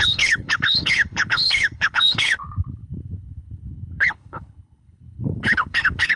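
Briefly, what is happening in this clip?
Grey francolin calling.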